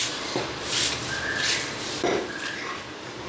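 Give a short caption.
Butcher's knife chopping a raw chicken on a wooden chopping block.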